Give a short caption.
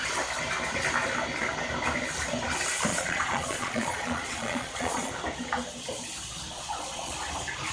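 Water running from a bathtub faucet into the tub.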